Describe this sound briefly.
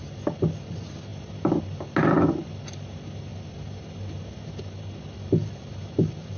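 Wooden rolling pin rolling out pani puri dough on a round rolling board.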